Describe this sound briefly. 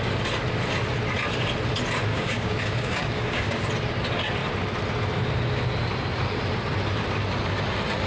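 Pulling tractors' diesel engines idling with a steady low rumble, with scattered knocks and clatter over it.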